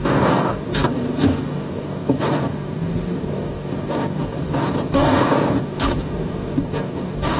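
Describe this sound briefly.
Brown marker pen drawing on paper: faint, irregular strokes as crosses are drawn and outlined.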